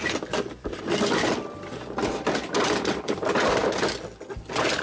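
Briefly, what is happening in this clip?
Hard plastic scraping, creaking and clattering as the body of a large plastic toy car is pulled off its plastic base. It is a busy stream of clicks and rubbing throughout.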